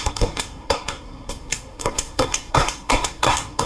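Vintage three-bladed plunger food chopper being pumped up and down on a wooden cutting board, its metal blades chopping small onions. It makes a run of sharp clacks that come faster toward the end, about three a second.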